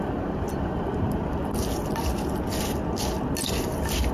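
A half kabosu squeezed by hand over a glass bowl, faintly, then from about two seconds in a wooden spoon tossing wet chopped herbs, onion and sesame in the bowl: short soft scraping strokes several times a second.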